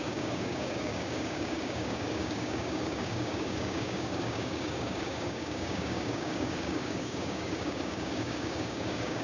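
Waterfall rushing: a steady, even roar of falling water over rock.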